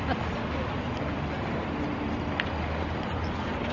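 Steady outdoor traffic noise, a low rumble with a wash of noise above it, with faint voices in the background and a single short click about two and a half seconds in.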